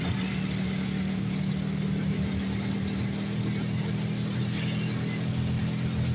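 Vehicle engine running at a steady speed while moving along a road, with road noise.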